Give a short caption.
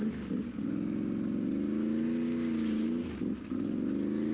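Can-Am Renegade XMR 1000 ATV's V-twin engine, breathing through RJWC dual exhausts with a Monster Tune, revving up and down as it is ridden.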